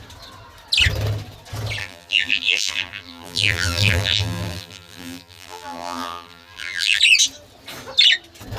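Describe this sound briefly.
Budgerigars chirping and chattering in short, fast, wavering bursts, with pauses between them. Several dull low thumps and rumbles come in among the chirps.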